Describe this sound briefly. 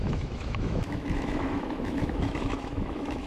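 Mountain bike descending a dirt downhill trail: wind buffets the microphone, the tyres rumble and the bike clatters over bumps in short knocks.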